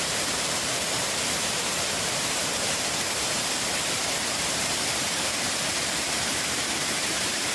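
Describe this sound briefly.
Water rushing and splashing over shallow rock cascades of a forest waterfall: a loud, steady roar of white water.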